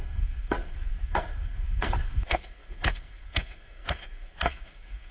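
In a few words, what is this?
machete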